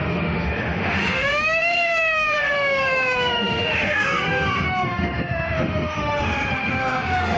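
Siren of a 1960 Italian ambulance wailing. Its pitch sinks to a low about half a second in, then climbs quickly to a peak about one and a half seconds in. It slides slowly down for nearly six seconds and climbs again at the very end. A low rumble runs beneath it.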